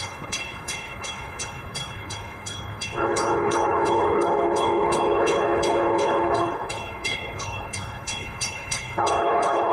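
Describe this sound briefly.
Grade-crossing bell ringing steadily while the warning lights flash.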